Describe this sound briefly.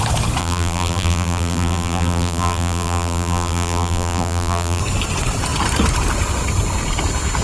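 Garden hose stream splashing steadily into a shallow plastic kiddie pool, with two dogs splashing as they step about in the water.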